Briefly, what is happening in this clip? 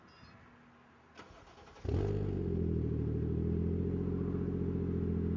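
Turbocharged 1JZ-GTE inline-six, heard at the tailpipe through a Fujitsubo Legalis Super R exhaust.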